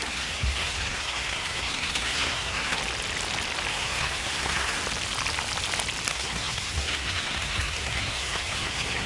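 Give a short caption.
Chicken legs frying in hot oil: a steady sizzle with fine crackling.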